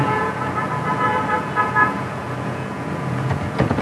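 A vehicle horn sounds steadily for about two seconds. A few computer keyboard key clicks follow near the end as text is typed.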